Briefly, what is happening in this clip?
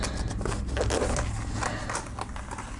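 Thin plastic takeout bag and clear plastic clamshell lid crinkling and crackling as they are handled and the lid is pulled off a food container, over a steady low hum.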